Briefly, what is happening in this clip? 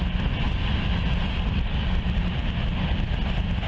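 Covered hopper cars of a BNSF grain train rolling past: a loud, steady noise of steel wheels running on the rails.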